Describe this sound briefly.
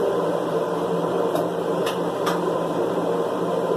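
A steady mechanical hum that holds one level throughout.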